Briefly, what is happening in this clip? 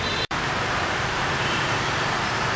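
Steady city street traffic noise, a continuous hiss and low rumble of passing motorbikes and cars.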